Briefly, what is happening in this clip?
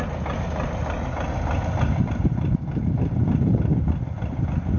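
MTZ-82 tractor's four-cylinder diesel engine running steadily, swelling briefly a few times as the front loader lifts and sets down a round hay bale.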